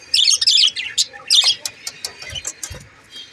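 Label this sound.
budgerigar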